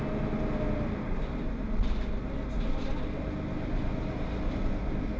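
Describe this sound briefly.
Mercedes-Benz Citaro Facelift city bus running.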